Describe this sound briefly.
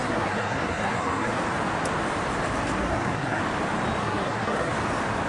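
Steady noise of road traffic, cars passing on a city street.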